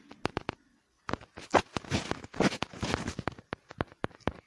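Irregular sharp clicks and crackles, with a few short bursts of rustling noise between about one and three and a half seconds in.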